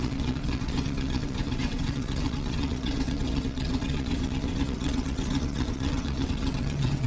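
Ford Ranger's 306 small-block V8, a 302 bored .030 over and fed by Holley Sniper fuel injection, idling steadily through shorty headers and dual pipes with Cherry Bomb Vortex mufflers. Its note shifts lower about six and a half seconds in.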